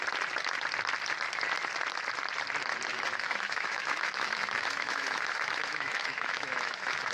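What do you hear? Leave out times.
Audience applauding steadily, a dense, even clapping that holds at the same level throughout.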